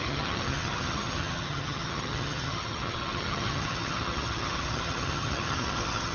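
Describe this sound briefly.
Grob G115 single-engine propeller aircraft heard from inside its cockpit on final approach: a steady engine and propeller drone over rushing wind.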